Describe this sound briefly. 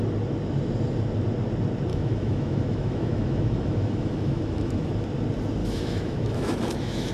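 Steady low rumble of a car's engine and tyres on the road, heard from inside the cabin while driving.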